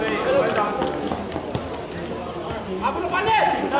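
Stadium ambience of voices: crowd chatter and shouting from the stands and pitch, with one louder shouted call about three and a half seconds in.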